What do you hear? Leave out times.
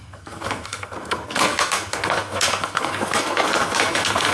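A pet food bag crinkling and rustling as puppies burrow into it and tug at it.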